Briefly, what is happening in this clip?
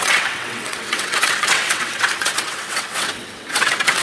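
STIGA table hockey game in play: plastic player figures and metal rods clacking against the puck, the boards and each other. It comes as irregular sharp clicks, several clustered close together.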